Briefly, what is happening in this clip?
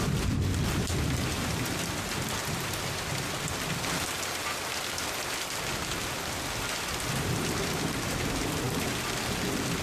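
Steady rain falling through a thunderstorm.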